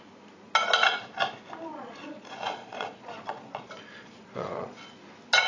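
Detachable cast-iron handle clanking against a cast-iron skillet as it is worked into the pan's handle socket. Sharp metal-on-metal knocks ring briefly at the start, about half a second in, and again near the end, with fainter scrapes and clinks in between.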